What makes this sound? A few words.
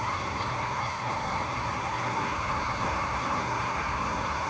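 rework station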